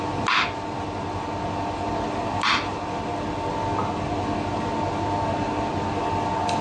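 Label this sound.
knife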